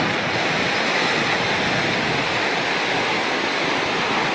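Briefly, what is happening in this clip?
Ocean surf: waves breaking and washing, with wind on the microphone.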